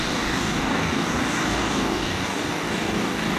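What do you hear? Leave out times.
ADAC rescue helicopter's turbine engines running with a steady high whine while it stands on the ground, the rotor noise building and growing slowly louder as it readies for lift-off.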